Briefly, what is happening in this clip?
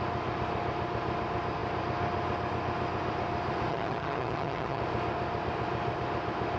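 Steady engine-room noise of running machinery: a constant, loud drone with a steady whine over it, unchanging throughout.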